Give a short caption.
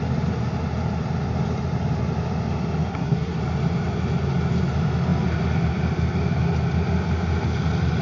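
Pal 977 combine harvester running steadily as it cuts a rice crop.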